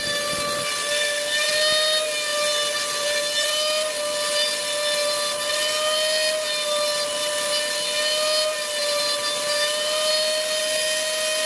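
CNC router spindle running at high speed, a steady high whine, as the bit cuts slots into an MDF panel.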